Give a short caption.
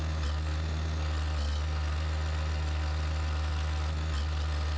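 Farm loader tractor's diesel engine running steadily, heard from close by at the hood near the exhaust stack, while the tractor carries round hay bales on its front loader.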